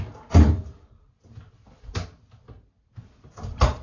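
A hinged cupboard door or bin lid being opened and shut, four knocks in all: two close together at the start, one about two seconds in, and one near the end.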